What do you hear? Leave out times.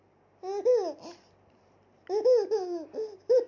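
Toddler girl laughing.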